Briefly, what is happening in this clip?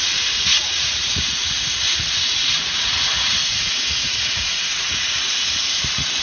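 Laser cutting machine running as it cuts shapes out of a vinyl record: a loud, steady hiss of assist air blowing through the cutting nozzle, with a few brief breaks.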